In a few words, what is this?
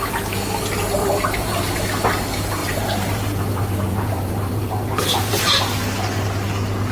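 wok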